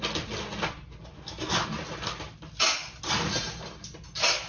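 Rustling and clattering as dry dog food and a steel dog bowl are handled, with two sharp rattles about three and four and a half seconds in.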